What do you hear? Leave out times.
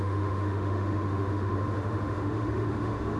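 Steady, even drone of a Diamond DA42's twin engines and propellers in level flight, heard inside the cabin as a low hum.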